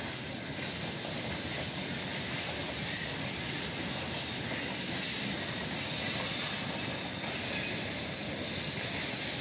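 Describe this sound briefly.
Long freight train of gondola wagons rolling along a curved track: a steady rumble and hiss of steel wheels on rail, with faint high wheel squeal.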